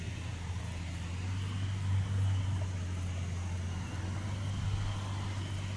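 ICP Savannah S ultralight's propeller engine running at low taxiing power, a steady low drone.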